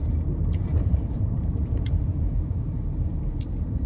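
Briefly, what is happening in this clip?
Steady low rumble of a running car, heard from inside the cabin.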